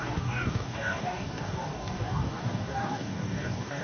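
Scattered distant voices of young players and adults calling out across a soccer field, short high-pitched shouts rather than talk, over a low rumbling background.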